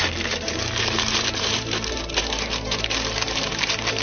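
Thin clear plastic bag of spare plastic gears crinkling as it is handled and turned over in the hands.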